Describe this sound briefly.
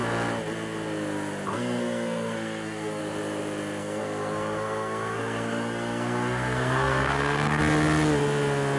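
Yamaha MT-07's 689 cc parallel-twin engine being ridden hard.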